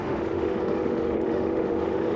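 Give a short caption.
Motorcycle engine running under way. Its note climbs slightly.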